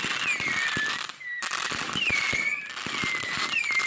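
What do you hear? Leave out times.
Fireworks display in a continuous finale: a dense run of bangs and crackling, with many short whistles falling in pitch one after another and a few longer falling whistles. There are brief lulls a few times.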